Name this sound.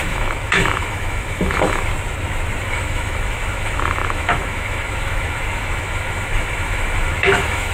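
stirring spatula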